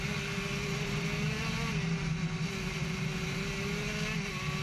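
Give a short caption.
Racing kart engine heard from on board at full race pace, its note falling as the kart slows for corners and climbing again as it accelerates out, several times over.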